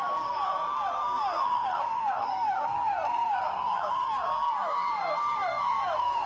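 Emergency vehicle sirens: a fast, repeating falling yelp, about four to five sweeps a second, over a slower wail that drifts up and down in pitch.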